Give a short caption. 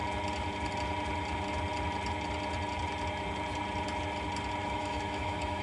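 Bench pillar drill motor switched on and running with a steady hum.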